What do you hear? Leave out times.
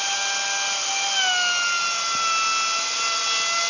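Electric power tools working wood.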